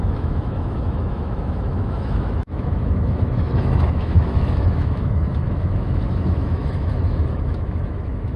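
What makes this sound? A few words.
snowblower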